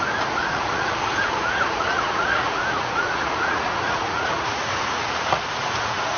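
Emergency-vehicle siren on a fast yelp, rising and falling about three times a second and fading out about halfway through, over a steady rumble of traffic and engines. A single sharp click comes a little after it fades.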